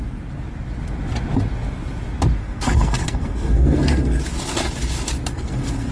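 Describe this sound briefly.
Rummaging through small objects in a car's centre console and door pocket: scattered clicks, knocks and metallic jingling.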